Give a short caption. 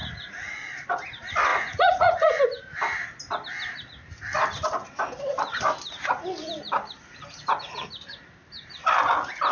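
Hen squawking and clucking repeatedly with falling cries as a toddler grabs at it, while chicks peep in quick high chirps.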